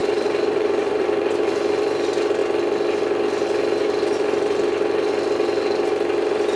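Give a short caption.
Projector running: a steady, even mechanical hum that does not change.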